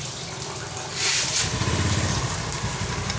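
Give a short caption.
A motor vehicle engine running steadily.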